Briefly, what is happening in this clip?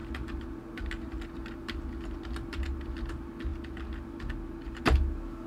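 Typing on a computer keyboard: a run of quick key presses.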